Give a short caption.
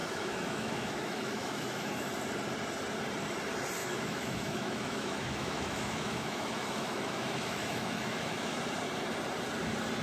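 Boeing 777 airliner's jet engines running at taxi power, a loud steady rushing noise, with the hiss of water-cannon spray from the airport fire tenders mixed in.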